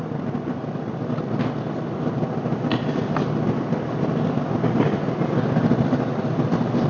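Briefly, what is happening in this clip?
Steady low rumble of room noise, slowly growing louder, with a few faint sharp clicks scattered through it.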